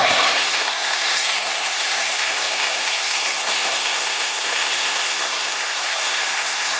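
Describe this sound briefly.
Corded Ryobi circular saw cutting into a timber beam, its motor whining steadily with the rasp of the blade in the wood.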